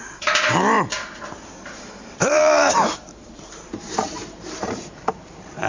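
A voice making two drawn-out wordless sounds that rise and fall in pitch, then a few light wooden knocks and clacks as wooden dowels are pulled from a store shelf.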